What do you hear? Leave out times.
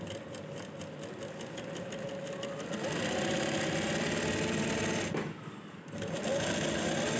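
Sewing machine stitching a seam through cotton cloth.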